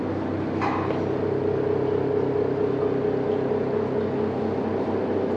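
Steady mechanical hum with several fixed tones, from the compressors and fans of commercial fridges and freezers. A single short knock about half a second in.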